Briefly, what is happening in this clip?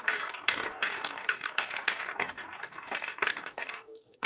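Many glass marbles on a wooden marble run.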